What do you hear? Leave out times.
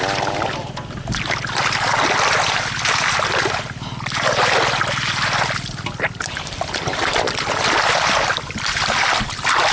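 Bare hands scooping and churning through shallow muddy water.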